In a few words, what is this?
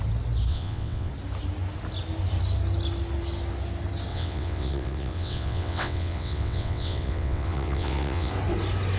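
footsteps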